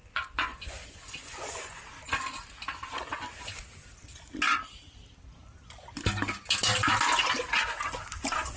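Water splashing and dripping in an aluminium pot as a caught catfish is handled over it. A sharp knock comes about four and a half seconds in, then a louder flurry of splashing.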